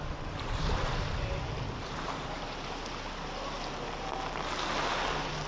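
SUV driving in slowly over gravel and grass and stopping, its engine running low, with wind blowing on the microphone.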